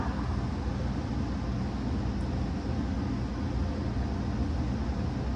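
Steady low hum and hiss of room background noise, with no speech and no distinct events.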